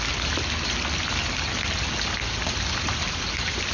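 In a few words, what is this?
rain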